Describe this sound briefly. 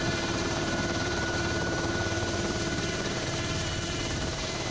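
Ultrasport 496 light helicopter hovering close overhead: steady engine and rotor noise, with a thin whining tone that fades in and out.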